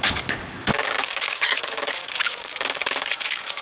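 Steel tool prying and scraping at a baked sand mold to break a freshly poured cast iron cylinder out of it: a few sharp knocks in the first second, then a steady gritty crunching and scraping as the sand crumbles away.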